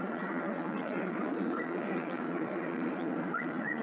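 Small birds chirping over a steady outdoor background noise: short, high chirps repeat a few times a second, and a few louder chirps come near the end.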